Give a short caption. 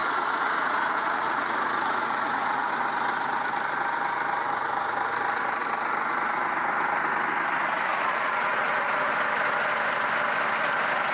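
Scania 112 truck's straight-six diesel engine idling steadily.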